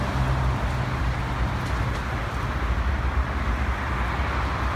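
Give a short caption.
Heavy-duty ride-on electric pallet truck driving and carrying a 10-tonne load: a steady low motor hum over outdoor rumble.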